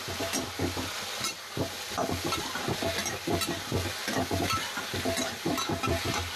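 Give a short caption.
Green peas frying in oil in a metal kadhai, sizzling steadily while a metal spatula stirs them, scraping and clicking against the pan irregularly.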